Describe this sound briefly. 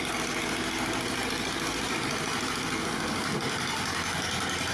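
Engine of a 1948 Schramm Model 60 crawler compressor running steadily as the crawler drives. The engine is Ford V8-based: four cylinders burn gas and the other four are converted to an air compressor.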